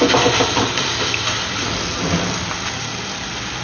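Thick wheat chik faintly sizzling in a nonstick pan on the stove. A few strokes of a wooden spatula scrape through it in the first second, then a low, steady frying hiss.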